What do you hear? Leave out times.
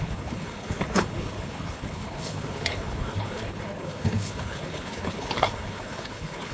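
Hand tools clicking and tapping against the metal base and stem of a table fan being dismantled: about ten sharp, brief clicks at irregular intervals, over a steady low hum in the background.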